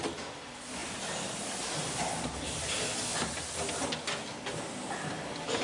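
Die-casting machine running with a steady mechanical din, scattered metal clanks and a hiss as mist comes off the hot die, the hiss strongest about halfway through.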